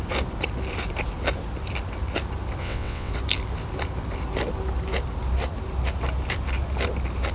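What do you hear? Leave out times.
Close-up chewing and biting while eating stewed pork ribs with fresh vegetables.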